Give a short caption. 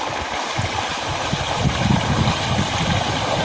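A strong jet of water gushing from a thick hose into a concrete tank full of water, a steady churning splash.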